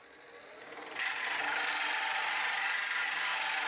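Hollowing tool on an articulated hollowing rig cutting inside a wooden hollow form spinning on a wood lathe: a loud, steady rasping hiss of wood being cut into shavings. It comes in about a second in, over the quieter sound of the running lathe.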